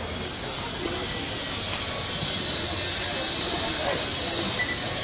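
Cicadas buzzing, a steady high-pitched shrill drone that grows a little louder just after the start.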